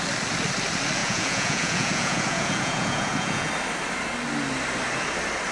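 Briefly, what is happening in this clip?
Ocean surf washing in over a dark cobble beach, a steady hiss of breaking and receding waves.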